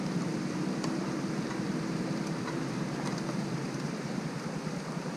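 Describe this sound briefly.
Steady rain falling as an even hiss, with scattered sharp ticks now and then.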